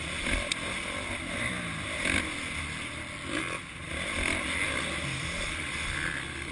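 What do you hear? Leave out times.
Dirt bike engine revving up and down as it is ridden, heard from on the bike itself.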